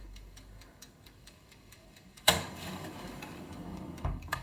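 Steady ticking of the oven's timer, about four ticks a second. About two and a half seconds in comes a sharp clack and a rush of noise that fades over a second or so, and near the end a thump and click as the oven door is handled.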